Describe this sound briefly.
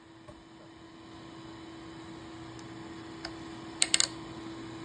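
Electric saw-chain grinder running idle with a steady hum, its wheel spinning clear of the chain.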